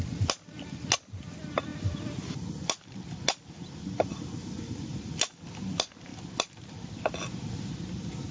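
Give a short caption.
Knife chopping red chillies and garlic on a thick round wooden chopping block.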